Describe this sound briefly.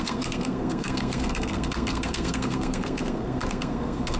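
Duck Viper V2 mechanical keyboard with a stainless steel plate being typed on continuously, a dense, steady run of keystroke clacks.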